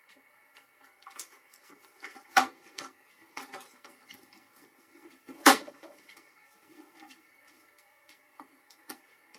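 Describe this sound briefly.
The plastic side cover of a Chinon Sound 8000 Super 8 projector being handled and fitted back over the lamp housing: four sharp clacks.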